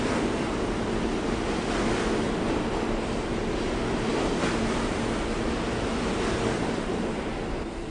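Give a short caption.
R160 subway train running through the station at speed on the express track without stopping.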